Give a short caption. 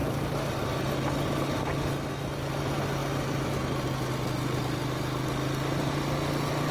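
Steady engine hum of a slow-moving motor vehicle.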